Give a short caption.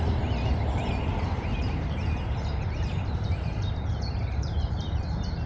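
Many birds calling and singing in a chorus of short repeated chirps and some warbling phrases, over a steady low rumble.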